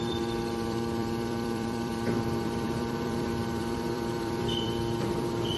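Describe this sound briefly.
Hydraulic power unit of a scrap metal baler running, a steady motor-and-pump hum with several steady tones.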